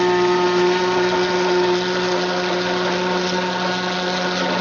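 White corded immersion blender running at a steady speed, with a constant motor whine, as it blends beaten eggs and sour cream in a stainless steel bowl.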